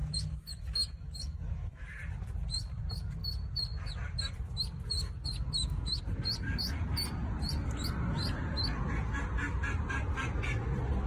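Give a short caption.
Ducklings peeping.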